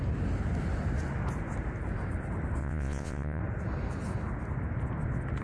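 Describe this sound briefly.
Wind buffeting the microphone as a steady low rumble, with faint rustles and ticks of fingers working in loose soil.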